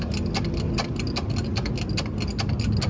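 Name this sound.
tool clicking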